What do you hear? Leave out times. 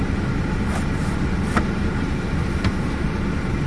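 Steady low rumble and hum of an automatic car wash heard from inside the car's cabin, with water and foam running over the glass.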